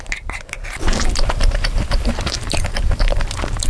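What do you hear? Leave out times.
Close-miked chewing of kimchi fried rice, with short clicks of a spoon tapping and scraping the bowl, over a steady low rumble.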